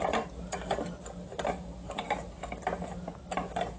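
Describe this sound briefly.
Scattered light metallic clicks and taps as screws and the billet aluminium starter bracket are handled and fitted on the transmission's adapter plate, irregular and uneven in spacing.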